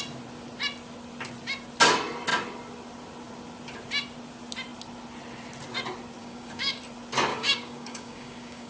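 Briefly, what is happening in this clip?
Male zebra finch giving a series of short, sharp calls at irregular intervals.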